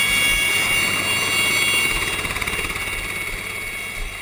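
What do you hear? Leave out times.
Aérospatiale SA 315B Lama helicopter running on the ground: the steady high whine of its Turbomeca Artouste turboshaft over the low beat of the turning rotor.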